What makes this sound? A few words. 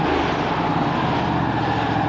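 riding mower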